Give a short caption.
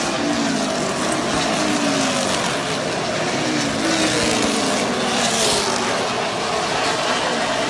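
Super late model stock cars' V8 engines running laps of the oval, loud throughout, with one car after another going by and each engine note falling in pitch as it passes.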